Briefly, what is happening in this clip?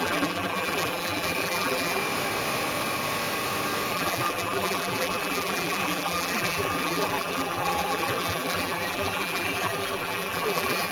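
CNC wood-turning lathe running, its cutter shaving a spinning wood blank into a baluster or leg profile: a steady, unbroken cutting noise with a faint whine.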